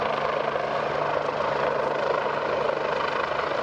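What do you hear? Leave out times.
BK-117 twin-turbine helicopter flying a display pass, its main rotor beating and its turbines whining steadily, with several high tones held over the fast low rotor pulse.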